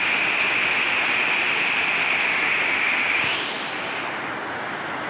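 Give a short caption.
Floodwater rushing through a breach in a river embankment: a loud, steady roar of fast, turbulent water.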